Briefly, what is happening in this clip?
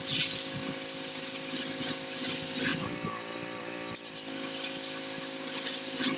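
Pressure washer running with a steady machine hum, its water jet blasting the concrete driveway in long bursts of loud hiss.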